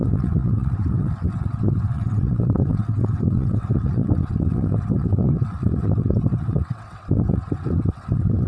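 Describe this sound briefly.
Wind rumbling and buffeting on the microphone of a camera mounted on a moving road bike, with a few brief lulls.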